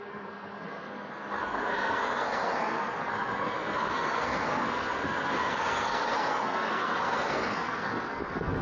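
Cars of a cycle-race convoy driving past at speed one after another, their tyre and engine noise swelling about one and a half seconds in and rising again several times as each car goes by.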